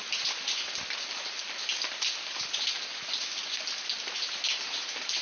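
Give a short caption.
Steady rain falling, with many individual drops ticking sharply close by over a continuous hiss.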